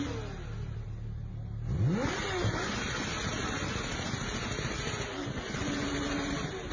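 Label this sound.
motorcycle engine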